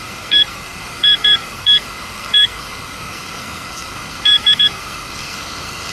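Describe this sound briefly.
Metal detector giving short beeps, all of one pitch, in irregular quick runs of two to about ten: its signal for metal under the search coil.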